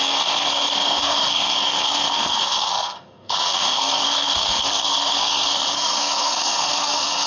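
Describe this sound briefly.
Clicks and knocks as a small electric food chopper is handled and fitted together.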